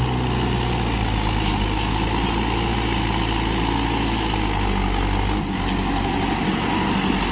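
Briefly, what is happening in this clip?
Swaraj tractor's diesel engine running steadily under load as it pulls a fully loaded trolley through deep mud.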